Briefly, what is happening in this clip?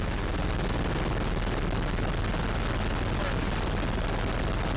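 Helicopter turbine engine and main rotor in cruising flight, heard from inside the cabin: a loud, steady noise with a deep rumble underneath.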